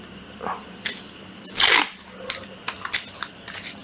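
Masking tape being pulled off its roll: a short pull about a second in, then a loud rip about two seconds in. Light clicks and taps follow as the taped bundle of 18650 battery cells is handled.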